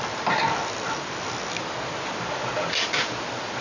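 A few light clicks and taps from handling small metal parts in a wooden block: a pair about half a second in and another pair about three seconds in, with faint room noise between.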